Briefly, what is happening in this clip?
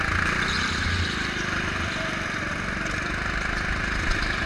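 Go-kart's small engine running continuously under way on a lap, heard from on board the kart.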